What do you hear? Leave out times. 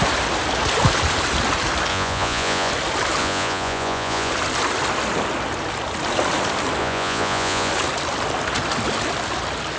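Choppy lake waves lapping and splashing steadily against a rocky shoreline.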